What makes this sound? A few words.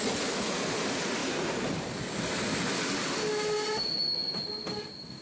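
train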